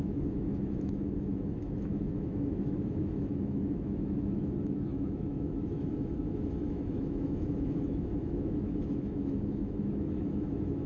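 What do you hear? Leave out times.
Steady in-flight cabin noise of an Airbus A320-232 with IAE V2500 engines: a low drone of engine and rushing airflow.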